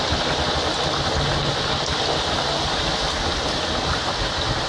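Mathis (dough crackers) deep-frying in hot oil in a kadhai: a steady sizzle of bubbling oil.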